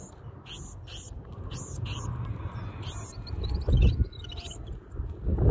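Black-throated sparrows calling, a string of short, sharp high chips repeated every few tenths of a second, with a quick run of faint, thin twittering notes about three and a half seconds in. Low rustling thumps come about three and a half and five and a half seconds in, the louder one near the end.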